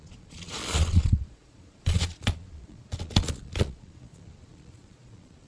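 Handling noise from hands working gummy worms on artificial grass turf. A rustle comes about half a second in, then a run of sharp crackles and taps between one and a half and three and a half seconds in.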